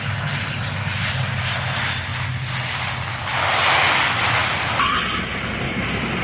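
Jet airliner engines and rushing air as the airliner lands and rolls down the runway, with a louder swell about three and a half seconds in.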